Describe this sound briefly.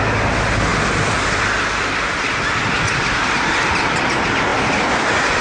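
Steady running noise of a distant train moving along the tracks of a rail yard.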